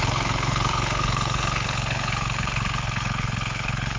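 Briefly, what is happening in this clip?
Small single-cylinder diesel engine of a walk-behind power tiller running steadily under load as its rotary tines churn the soil.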